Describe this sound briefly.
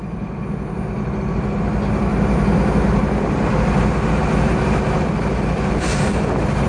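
Driverless diesel freight locomotive departing: its bell rings over and over.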